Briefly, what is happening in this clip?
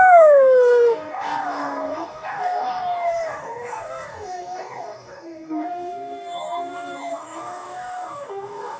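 Dogs howling.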